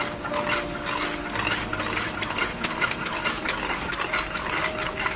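Hand-cranked steel puran grinder being turned, its blade grinding cooked chana dal and jaggery against the perforated plate with a steady run of quick metallic clicks and scrapes.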